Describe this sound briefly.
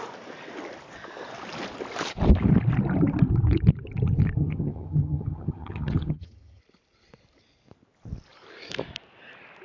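Lake water splashing as a man wades in, with wind buffeting the microphone.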